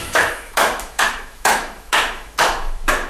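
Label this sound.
footsteps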